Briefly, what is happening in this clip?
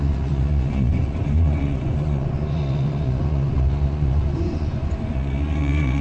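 Steady low drone of a bus engine and road noise, heard from inside a moving bus.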